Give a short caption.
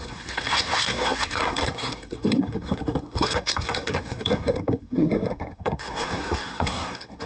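Bamboo drinking straws and wire-handled bristle cleaning brushes being handled, giving irregular scraping and rubbing with light clicks and knocks. The sounds are busiest in the later part.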